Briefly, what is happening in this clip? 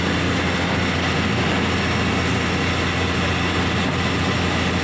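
Komatsu PC210 LC excavator's diesel engine running steadily at one even speed with no revving, during unloading from a lowbed trailer.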